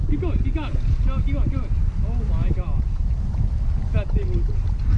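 Wind buffeting the microphone in a steady low rumble over choppy water, with voices speaking indistinctly through it.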